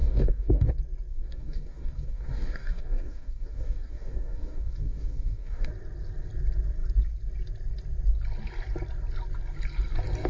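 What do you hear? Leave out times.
Water moving around a camera held underwater: a steady low rumble.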